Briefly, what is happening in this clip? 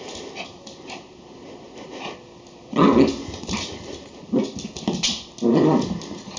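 A Schipperke and a pinscher growling in short, rough bouts while tugging at a toy together.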